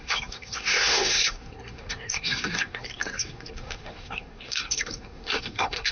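Close-up eating sounds: wet chewing, with small clicks of chopsticks and a spoon against disposable plastic takeout bowls of noodles, and a short hissing burst about a second in.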